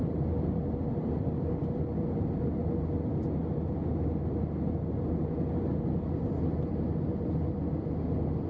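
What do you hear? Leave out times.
Airbus A320 cabin noise in flight, heard from a window seat over the wing: a steady wash of engine and airflow noise with a constant hum running through it.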